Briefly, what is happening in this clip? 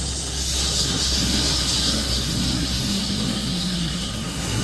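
Truck engine heard from inside the cab, running steadily on a winding mountain descent, its pitch shifting a few times with changes of speed or gear.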